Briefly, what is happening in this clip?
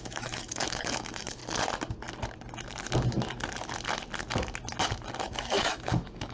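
Foil trading-card pack torn open and its wrapper crinkled by hand.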